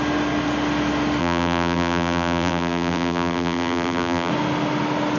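WD 102PRO rice combine harvester's engine running steadily as the tracked machine creeps forward: an even drone with one strong constant hum.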